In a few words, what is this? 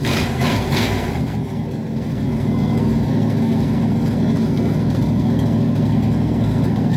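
car engine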